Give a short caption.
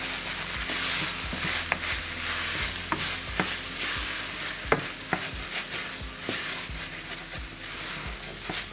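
Minced meat and red kidney beans sizzling in a stainless steel pan while a wooden spoon stirs them, with scattered scrapes and knocks of the spoon against the pan.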